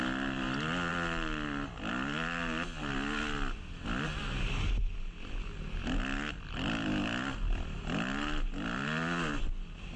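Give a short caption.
Yamaha YZ250F motocross bike's four-stroke single-cylinder engine revving up and dropping back over and over as it is ridden hard around a track.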